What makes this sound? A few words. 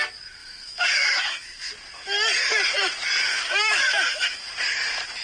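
speech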